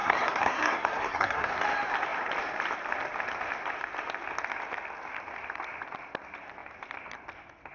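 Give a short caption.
Congregation applauding.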